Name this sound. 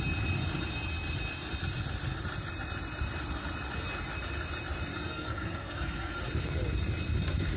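crossing signal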